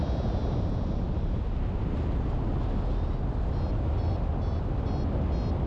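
Airflow buffeting the camera microphone in paraglider flight: a steady, loud rushing wind noise. Over it a paragliding variometer gives short high beeps, about two a second, from about halfway through, its signal of climbing in lift.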